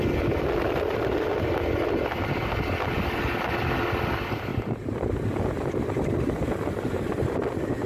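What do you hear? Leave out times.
Wind rushing over the microphone while riding a motorcycle in traffic, over the steady hum of the engine and tyre noise.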